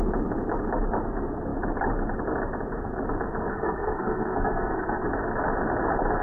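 Water jetting from a pellet hole in a plastic bottle, spattering and crackling against a wooden board and tabletop, with irregular small clicks over a steady hiss; the sound is dull, with no highs.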